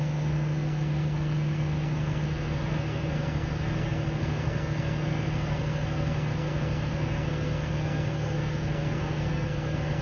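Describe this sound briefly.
Generator set engines running with a loud, steady hum.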